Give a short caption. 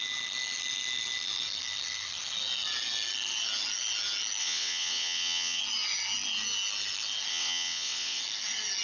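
Small power sander with a sandpaper disc wet-sanding a plastic headlight lens.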